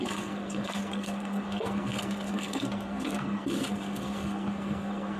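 Scattered small clicks and light knocks as a box of small items is searched through for a hair clip, over a steady low hum.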